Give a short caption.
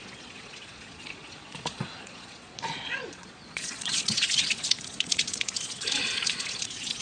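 Water from an outdoor tap running and splashing into a plastic basin as rice is rinsed by hand, with the cloudy rinse water tipped out onto wooden boards.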